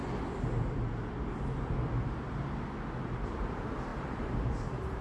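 Steady low rumble of city traffic noise.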